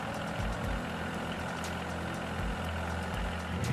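Tractor engine idling steadily, with a sound rising in pitch just at the end.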